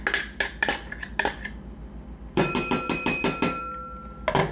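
A spoon scraping and knocking against a measuring cup while aloe vera gel is scooped out. First comes a string of sharp clicks. About halfway through there is a quick run of about eight ringing taps, then a few more clicks near the end.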